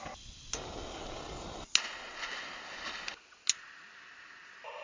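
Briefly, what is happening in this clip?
Camping gas appliances: several sharp igniter clicks, separated by stretches of steady burning-gas hiss.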